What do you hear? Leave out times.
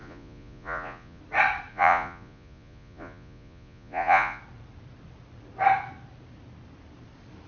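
A dog barking: about nine short barks at uneven intervals.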